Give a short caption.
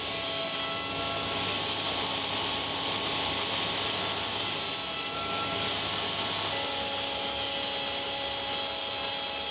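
Table saw running steadily: an even machine noise carrying a few faint, constant high tones, with no starts, stops or sharp changes.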